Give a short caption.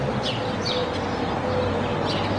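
Small birds chirping over passing road traffic.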